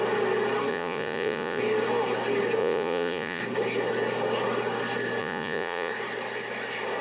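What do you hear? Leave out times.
CB radio receiver audio on a busy channel: several garbled, overlapping voices and wavering carrier tones over static, squeezed into a narrow band.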